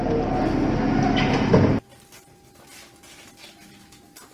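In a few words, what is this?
concrete pouring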